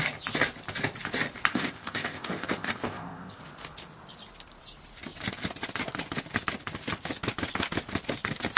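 Metal hand scraper drawn in quick short strokes along the glue joint of a walnut panel, scraping off hardened wood-glue squeeze-out. The strokes ease off briefly in the middle, then come fast again, several a second.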